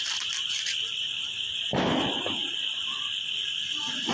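A single firecracker bang about two seconds in. Near the end a flower-pot (anar) firework catches and starts to spray sparks with a rising hiss.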